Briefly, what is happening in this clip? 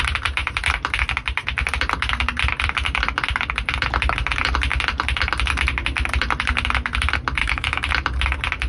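Fast, continuous typing on an Owlab Mr.Suit custom mechanical keyboard fitted with lubed TTC Holy Panda tactile switches and GMK Serenity ABS keycaps.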